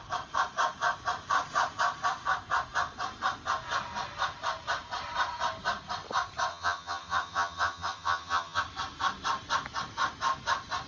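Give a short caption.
Model train running around its track.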